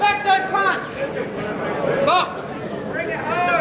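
Men's raised voices calling out at ringside during an amateur boxing bout, with phrases rising and falling and sometimes overlapping.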